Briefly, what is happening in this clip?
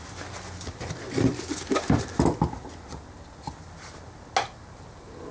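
Metal clunks and knocks as a steel engine cradle is fitted against a motorcycle engine.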